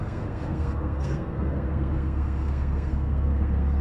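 Wind buffeting the camera microphone: a steady low rumble over an even noisy hiss, growing stronger about a second in.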